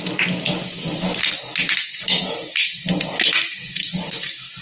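Hot oil in a cooking pan crackling, with irregular sharp pops and spits over a low steady hum.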